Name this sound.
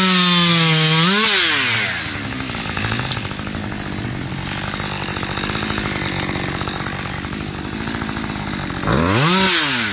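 chainsaw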